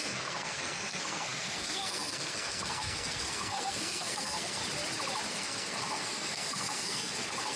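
A small animal calling with a short rattling chirp, repeated a little under twice a second, over a faint steady hiss.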